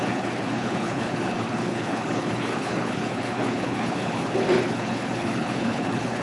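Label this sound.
background noise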